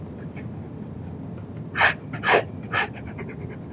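Nahvalur Narwhal fountain pen with a medium nib scratching across paper: faint nib sounds at first, then three quick scribbled strokes about two, two and a half and three seconds in.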